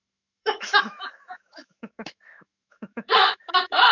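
Women laughing heartily in a string of short bursts, growing louder near the end.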